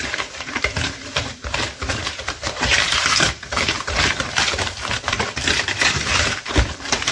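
Hand wire whisk beating a thick, creamy butter, sugar, oil and egg mixture in a cut-glass bowl: a fast, irregular run of scraping and clicking strokes.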